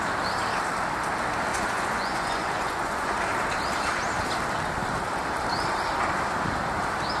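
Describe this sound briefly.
Eurasian tree sparrows chirping.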